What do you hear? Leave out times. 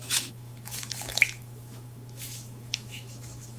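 Scattered soft taps and parchment-paper crinkles as wet pretzel dough is lifted from a bowl and set down on a lined baking tray.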